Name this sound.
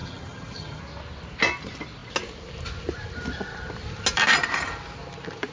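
rooster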